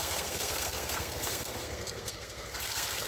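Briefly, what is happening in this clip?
Muddy shallow water splashing and sloshing as a large catfish is grabbed and wrestled by hand.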